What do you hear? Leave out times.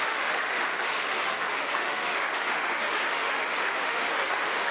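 Audience applauding steadily and loudly.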